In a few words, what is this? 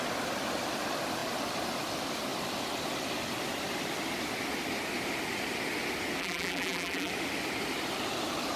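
waterfall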